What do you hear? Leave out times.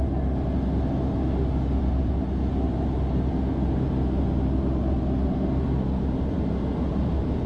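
Cessna Caravan's Pratt & Whitney PT6A turboprop engine and propeller running steadily at taxi power, heard from inside the cabin as a deep, even drone with a thin high whine above it.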